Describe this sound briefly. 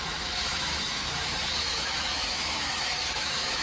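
WPL D12 1:10 RC pickup truck's brushed electric motor and gears whirring steadily as it drives and turns on a hard laminate floor.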